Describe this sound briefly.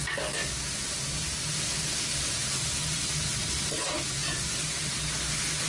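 Diced pork and onions sizzling as they sauté in oil in a large aluminium stockpot, with a metal spoon scraping and knocking against the pot a few times as they are stirred.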